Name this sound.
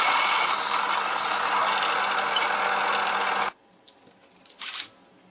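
drill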